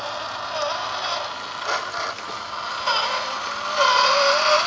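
Electric motor and gear drivetrain of a Cross RC UC6 6x6 scale truck whining as it crawls, the pitch wavering up and down with the throttle. A few light clicks come about two seconds in, and the whine gets louder about four seconds in.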